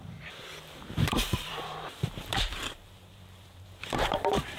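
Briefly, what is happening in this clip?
Firewood being split into kindling: a series of sharp wooden cracks and knocks at irregular intervals, some of them loud.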